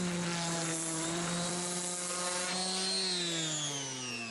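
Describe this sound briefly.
Electric power tool cutting out an opening in aluminium sheet, its motor running with a steady whine.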